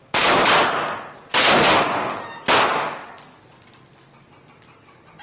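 Firecrackers exploding in three loud blasts about a second apart. Each blast is one or two sharp cracks with a fading tail.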